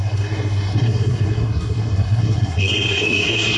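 A steady low rumble, with a high squeak-like sound starting about two and a half seconds in as the metal reballing stencil is handled.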